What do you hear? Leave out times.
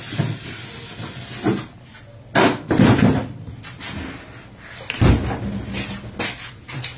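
Kitchen handling sounds: about six sharp knocks and bumps close to the microphone, with stretches of rustling between them, as things are moved about and set down.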